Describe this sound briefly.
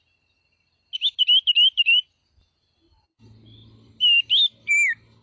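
Songbirds singing.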